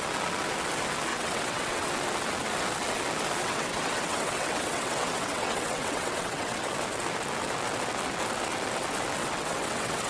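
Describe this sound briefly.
Steady wind rush over a motorcycle-mounted camera at high road speed, with the Yamaha motorcycle's engine faintly audible underneath.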